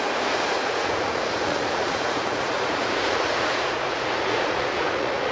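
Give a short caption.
Boeing 787 jet engines at high thrust on a wet runway.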